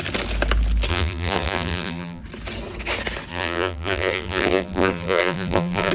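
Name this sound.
plastic wrapping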